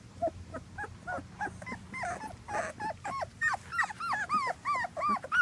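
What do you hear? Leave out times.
Two-week-old British Labrador puppy squeaking.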